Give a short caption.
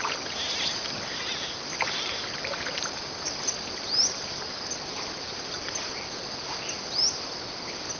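A steady, high-pitched chorus of insects trilling.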